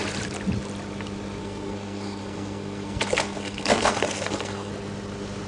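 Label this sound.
fish splash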